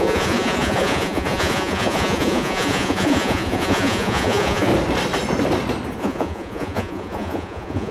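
Freight train of covered hopper cars rolling past close by, steel wheels clacking over the rail joints. The sound fades over the last few seconds as the end of the train goes by.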